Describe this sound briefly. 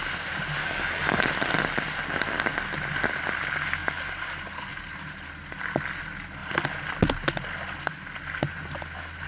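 Vehicle engine running steadily at low revs.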